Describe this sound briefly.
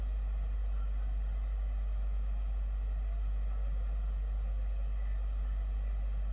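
A steady low hum with a faint even hiss over it, unchanging throughout, with no other sound.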